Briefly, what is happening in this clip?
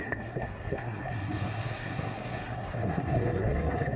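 Underwater sound through a camera housing.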